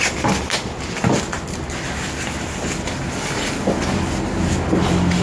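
Soft footsteps on a tatami floor, with several small clicks and knocks in the first second and a half, then quiet room tone with a faint low hum.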